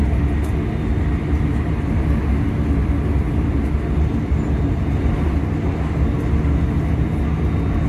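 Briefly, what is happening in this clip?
Class 385 electric multiple unit running at a steady speed, heard from inside the carriage: a loud, steady low rumble of the running gear and traction motors with a constant hum that neither rises nor falls.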